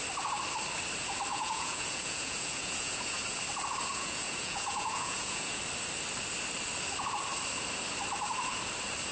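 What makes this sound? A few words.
animal call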